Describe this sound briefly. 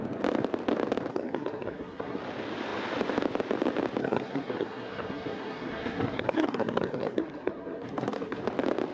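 Aerial fireworks going off in dense, overlapping volleys of bangs and crackle. The heaviest barrage.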